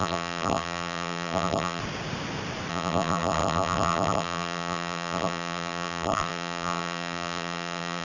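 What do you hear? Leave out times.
Mountain bike riding a rough woodland trail.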